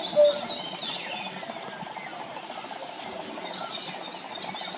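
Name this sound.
cuckoo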